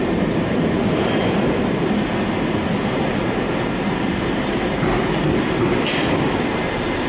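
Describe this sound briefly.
London Underground Piccadilly line 1973 Stock train running into the platform of a deep-level tube station with a steady rumble and wheel squeal.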